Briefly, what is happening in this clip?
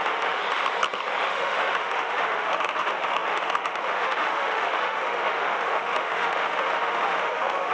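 Riding noise picked up by a camera mounted on a moving road bicycle: a steady rushing hiss with a constant fine crackle of road vibration.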